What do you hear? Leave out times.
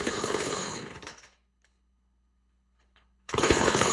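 Homelite Super XL two-stroke chainsaw, just started from cold, idling and being revved up and back down several times.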